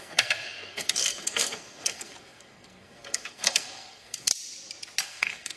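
Hand socket ratchet clicking in several short bursts as it tightens down the nut on the ground wires.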